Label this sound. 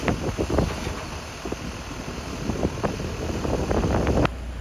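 wind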